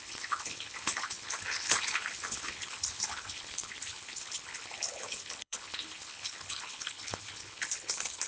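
A tempering of peanuts, chana dal, curry leaves, green and dried red chillies, cumin and mustard seeds frying in oil in a nonstick kadai: a steady sizzle with frequent sharp crackles and pops. The sound cuts out for an instant about five and a half seconds in.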